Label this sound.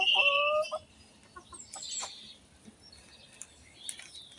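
chicken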